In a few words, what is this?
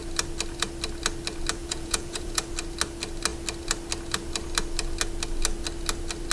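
ticking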